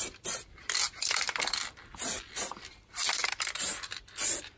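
Aerosol can of U-Pol acid etch primer hissing in about a dozen short spray bursts, with one longer spray lasting about a second, as a light coat goes onto bare aluminium body panels.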